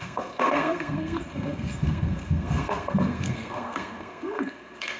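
Sharp clicks and knocks of things handled on a tabletop, such as chopsticks, a plate and a juice carton, the loudest about half a second in. Between them there is a low, muffled sound.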